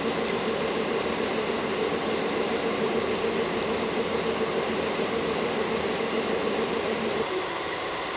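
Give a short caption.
Double-headed DD51 diesel-hydraulic locomotives running at low speed, a steady engine drone.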